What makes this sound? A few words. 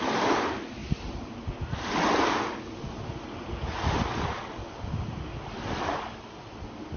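lake waves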